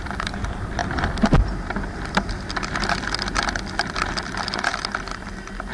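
Heavy rain striking the camera and rider in many sharp, irregular taps, over the steady low running of a motorcycle and the noise of wet road.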